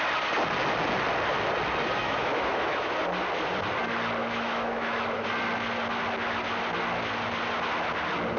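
Loud, steady roar of battle noise on an old wartime film soundtrack, with a steady low hum joining about halfway through.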